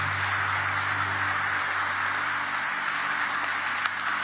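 Large audience applauding steadily, many people clapping at once.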